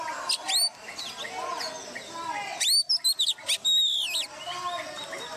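Oriental magpie-robin (kacer) singing: loud, sharp sweeping whistled notes about half a second in, then a quick run of them from about three to nearly four and a half seconds in, over a background of voices.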